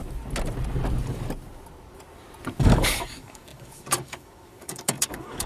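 Handling noises inside a car as the driver works the controls: a low rumble at first, a louder rustling thump about two and a half seconds in, then several sharp clicks.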